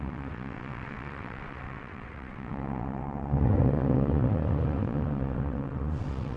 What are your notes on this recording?
Recording of the technical tunnel of the Polleur bridge : I'm not on the motorway but below, not on the bridge but inside. Reverb makes very noisy and unpleasant low-pitched explosions. It's a foretaste of hell, in particular with trucks shelling. 8:35 mn, will we survive to the truck ? This bridge is entirely made of steel and it's just about my favorite places. Let's go to die now, bombing raid hang over.